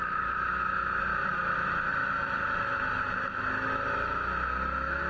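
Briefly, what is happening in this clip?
A few sharp clicks and knocks.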